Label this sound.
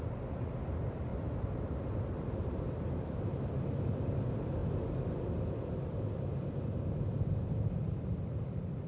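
wind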